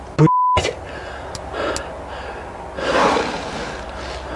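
A short censor bleep tone about half a second in, cutting off a word. About three seconds in comes a man's loud, sharp gasping breath over faint handling noise from the handheld camera.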